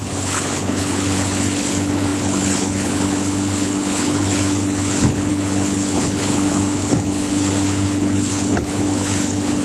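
Flats skiff running on plane into choppy water: its outboard motor holds a steady pitch under a loud rush of wind on the microphone and water along the hull. A few sharp knocks come as the hull meets the chop.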